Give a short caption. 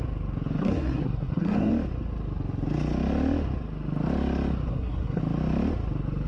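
Off-road motorcycle engine running under load on a trail.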